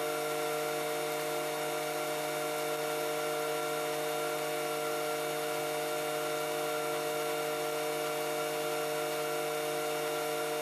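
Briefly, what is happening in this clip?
Steady electrical hum made of several constant tones.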